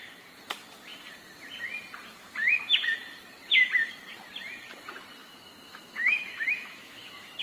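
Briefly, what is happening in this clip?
Wild birds calling.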